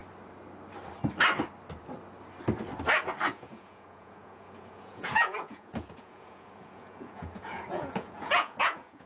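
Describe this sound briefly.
German Shepherd dogs barking and yipping in play.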